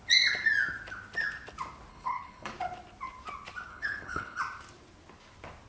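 Shiba Inu puppies play-wrestling, with a rapid string of short, high-pitched yelps, each one falling in pitch, for about four and a half seconds; the first is the loudest.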